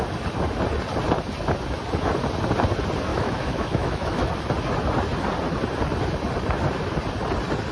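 Express train running, a steady loud rumble from the moving coach with wind buffeting the microphone.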